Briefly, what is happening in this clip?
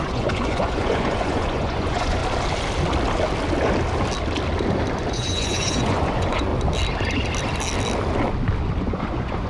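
Steady seaside ambience: wind rumbling on the microphone and sea water washing against a concrete breakwater.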